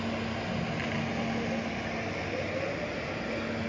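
Nilfisk industrial floor scrubbers running, a steady machine hum with one constant low tone.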